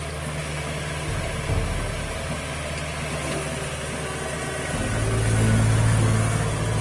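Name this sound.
combine harvester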